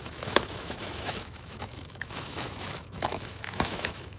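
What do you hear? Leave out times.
Thin plastic shopping bag and the plastic wrappers of packaged pastries crinkling and rustling irregularly as a hand rummages through them.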